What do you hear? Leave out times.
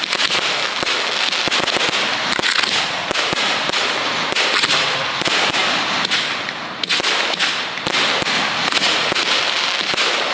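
A professional fireworks display going off.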